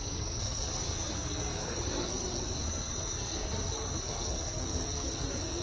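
Insects, such as crickets or cicadas, chirring in one steady high-pitched drone that never breaks, over a low rumble.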